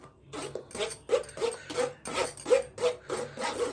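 Metal spoon scraping and squeaking against a stainless-steel mesh strainer as thick mango pulp is pressed through it, in quick repeated strokes of about three a second starting about half a second in.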